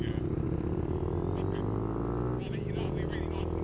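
Motorcycle engine accelerating from the rider's own bike, its note rising for a couple of seconds, then falling at a gear change about two and a half seconds in before pulling on more steadily.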